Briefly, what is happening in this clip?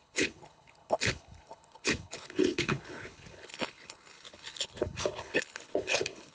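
Glossy slime being stretched, squeezed and kneaded by hand, giving runs of sharp sticky pops and crackles.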